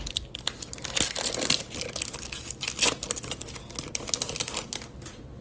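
Foil wrapper of a Bowman baseball card pack crinkling as it is torn open by hand: a run of irregular crackles that dies down near the end.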